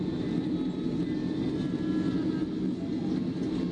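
Airbus A330 taxiing, heard from inside the passenger cabin: the engines and airframe make a steady low rumble, with a few faint steady tones above it.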